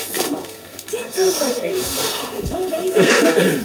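Wrapping paper rustling and tearing as a present is unwrapped, under low indistinct voices, with a cough, the loudest sound, about three seconds in.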